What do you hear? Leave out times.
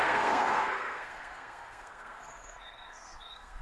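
A vehicle passes close by on the road.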